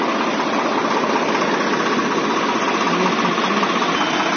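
Swaraj 855 FE tractor's three-cylinder diesel engine idling steadily with a fast, even clatter.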